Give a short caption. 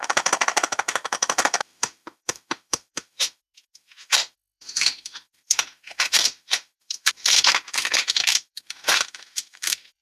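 Close-miked foil wrapper of a Chupa Chups surprise chocolate ball crinkling and tearing as it is peeled off, in bursts with scattered sharp clicks and cracks between them.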